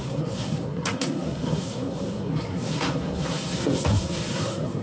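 Handling noise at a tabletop: a few faint clicks, then two knocks close together about four seconds in, over a steady low hum.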